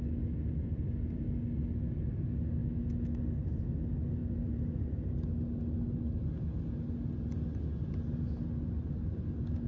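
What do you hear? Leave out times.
Cabin noise of an Airbus A320 in the climb: a steady rumble of the engines and airflow, with a steady low hum.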